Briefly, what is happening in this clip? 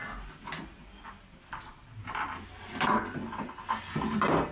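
Metal baking pans and a wooden board clattering and knocking on a countertop as a hot börek tray is set down and shifted. There are a dozen or so irregular knocks, some with a short metallic ring.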